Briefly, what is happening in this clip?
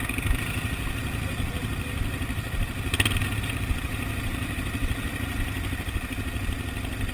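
Quad bike (ATV) engine idling steadily.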